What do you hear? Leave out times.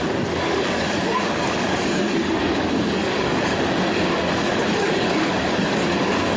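Freight train of black tank cars rolling past close by: a steady rumble of steel wheels on rail with repeated clicking as the wheels cross rail joints.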